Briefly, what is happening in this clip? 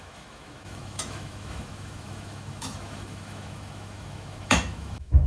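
Sliced cabbage and peppers sizzling in a stainless steel pan while stirred.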